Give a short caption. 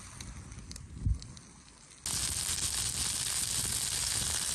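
Sucuk and cured beef slices frying in a pan over a wood fire.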